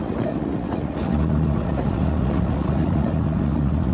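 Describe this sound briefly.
Heritage diesel multiple unit running along the line, its wheels clicking over rail joints.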